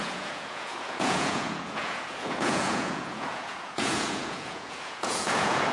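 Boxing gloves smacking focus mitts: about six sharp hits, one every second or so, each trailing off into a hiss.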